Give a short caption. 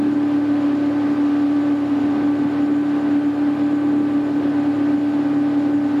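Motorboat engine running at a steady cruising speed while towing an inner tube: an unbroken, even drone with a hiss of water and wind.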